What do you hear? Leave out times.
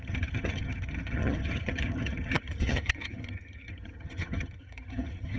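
Downhill mountain bike running down a dirt and gravel trail: tyres rattling over the loose surface with constant clicks and knocks of the bike chattering, under a heavy wind rumble on the microphone.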